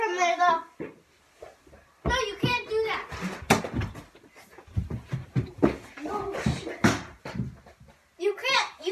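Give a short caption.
Children shouting and squealing during an indoor dodgeball game, with a ball hitting and bouncing off the floor and walls in a handful of sharp knocks.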